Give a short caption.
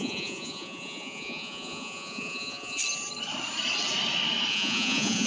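DeLorean car launched by remote control.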